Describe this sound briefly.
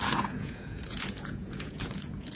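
Clear plastic brush sleeves crinkling and rustling under rubber-gloved fingers as makeup brushes are worked out of them, in irregular bursts with short pauses between.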